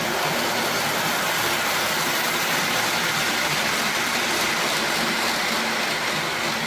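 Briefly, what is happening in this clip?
O gauge three-rail model train running: a steady rushing rumble of wheels rolling over the track as a postwar New York Central 'Growler' locomotive pulls MTH RailKing New York Central passenger cars around the layout.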